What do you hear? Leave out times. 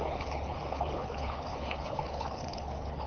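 Small bass splashing at the surface as it is reeled in to the bank.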